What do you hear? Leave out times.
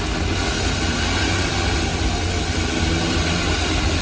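INNLOI 1133 mm hexacopter's six DJI E2000 motors and propellers running steadily while it hovers, a constant whirring hum under a low rumble.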